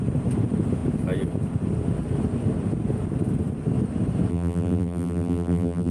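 Steady low road and engine rumble inside a moving car.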